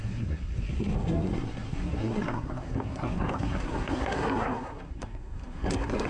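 2020 Specialized Enduro S-Works mountain bike descending fast, its tyres rolling over rocky dirt and then across a wooden plank wallride, with many small knocks and rattles from the bike over the rough surface. Wind buffets the camera microphone throughout.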